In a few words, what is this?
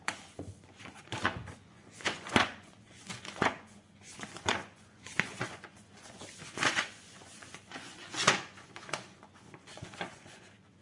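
paper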